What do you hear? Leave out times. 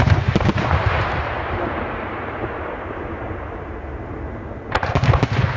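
Aerial fireworks shells bursting.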